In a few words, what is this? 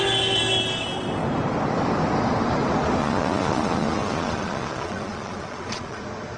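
car horn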